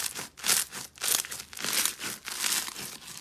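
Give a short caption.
Crunchy slime packed with foam beads being stretched and squeezed by hand, the beads giving a dense crackle that comes in waves as the slime is worked.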